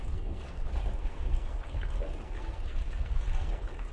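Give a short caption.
Water running and splashing steadily.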